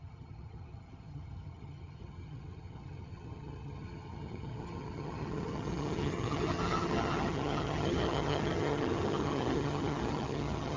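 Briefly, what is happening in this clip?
Two-car diesel multiple unit train approaching and running along the platform.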